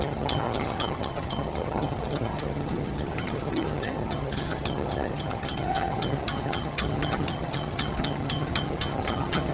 Overijse, Belgique - Strong wind
A strong wind blows in the boat matts. The sails make caracteristic noises.
Overijse, Belgium, 4 September 2016